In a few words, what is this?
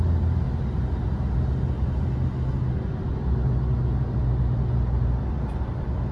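car interior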